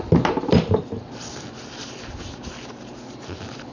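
Paper towel wiped and rubbed over the steel halves of a 5C collet chuck during an isopropyl alcohol wipe-down: two sharp knocks in the first second, then a soft rustling rub.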